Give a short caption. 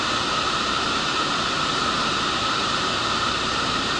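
Steady rushing noise of the ventilation on an underground subway platform, with a faint steady whine in it.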